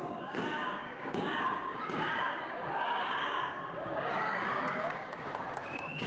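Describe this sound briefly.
A badminton rally: a string of sharp racket hits on the shuttlecock.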